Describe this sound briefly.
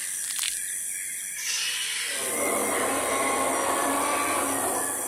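Outdoor nature ambience: a few quick bird chirps over a steady high hiss.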